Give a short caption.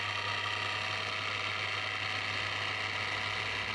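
Small electric motor of a Deadpool bubble-blowing figure running steadily as a whine with several fixed tones.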